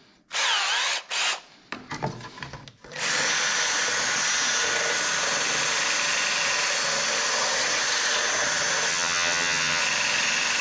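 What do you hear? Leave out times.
Scattered handling clicks and knocks.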